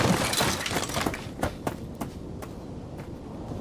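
Something shattering: a sudden crash at the start that fades over about a second, followed by a scatter of small sharp clinks, like fragments falling and settling, over the next two seconds.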